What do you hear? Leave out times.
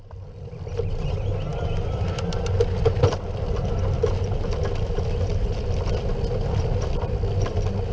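Wind rushing over the action camera's microphone and tyres rolling over a sandy dirt track as a Haibike Overvolt electric mountain bike is ridden, with a steady rumble.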